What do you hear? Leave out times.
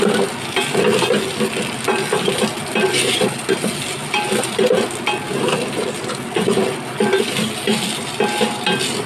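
Wooden spatula stirring chopped okra frying in oil in a metal pot: irregular scrapes and knocks of the spatula against the pot over a steady sizzle.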